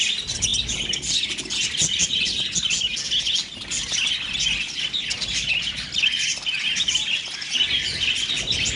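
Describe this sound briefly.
A flock of budgerigars chirping and chattering continuously, many birds calling at once.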